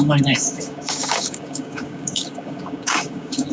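A short stretch of low voice at the start, then about five soft, sharp clicks and taps spread unevenly over the rest.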